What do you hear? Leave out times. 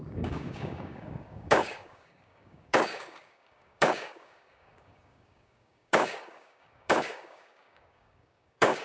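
A .45 pistol fired seven single shots at an unhurried, uneven pace, each a sharp crack with a short echoing tail.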